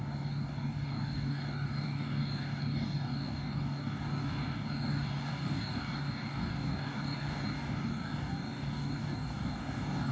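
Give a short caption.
Steady machine running: a constant low hum with a faint high whine over an even noise.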